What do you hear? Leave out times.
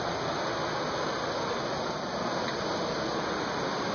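Steady rush of Eagle Creek's white water below the trail, an even unbroken roar.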